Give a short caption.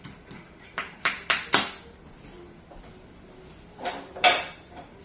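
Small kitchen knife chopping an onion on a wooden cutting board.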